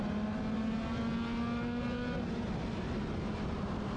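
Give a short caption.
Mini stock race car's engine running at full race pace, heard from on board.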